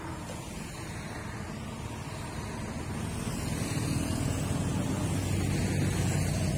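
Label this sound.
motor vehicle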